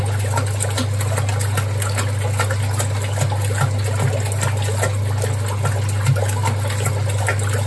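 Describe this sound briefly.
1961 Hoover Keymatic 3224 front-loading washing machine washing: wet, sudsy laundry and water sloshing in the turning drum over the machine's steady low hum.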